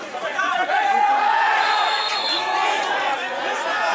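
Several men's voices shouting and calling over one another on a football pitch, with one long drawn-out call about a second in.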